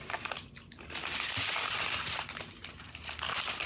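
Clear plastic pouches of diamond-painting drills crinkling as they are handled and turned over, in irregular rustles with a short lull about three seconds in.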